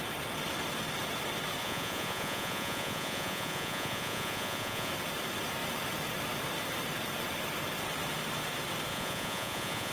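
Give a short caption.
Gas brazing torch burning steadily, a constant rushing hiss that does not change, as it heats a steel washer and threaded rod to brazing heat.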